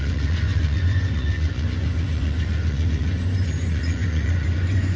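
Amtrak diesel-hauled passenger train departing: the GE Genesis locomotive running with a steady low drone while the stainless-steel Amfleet coaches roll past on the track.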